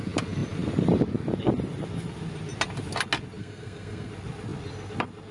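A few sharp metallic clicks and taps of a wrench on the fuel-injection-line fittings of an Isuzu 10PE1 diesel injection pump, over a steady low mechanical hum.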